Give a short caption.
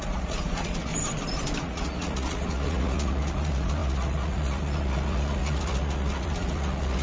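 Truck engine running and cab noise while driving, heard from inside the cab.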